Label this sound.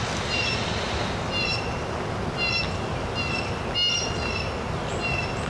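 animal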